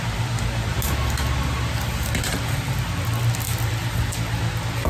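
Scattered small clicks and crinkles of plastic wrapping being picked at and peeled off a CD album package by hand, over a low steady hum. A dull thump comes just before the end.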